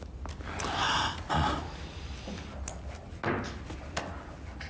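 A rustle about a second in, then a loud dull thump, with a sharper knock and a few light clicks later on.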